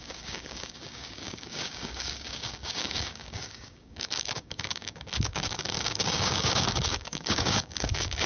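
Clear plastic wrapping crinkling and rustling as it is handled and pulled off a figure, in quick irregular bursts. It grows louder about halfway through.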